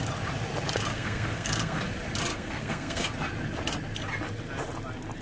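Scattered metallic clinks and clicks from tie-down chains being handled on a flatbed trailer, about one every second or less, over a low steady rumble.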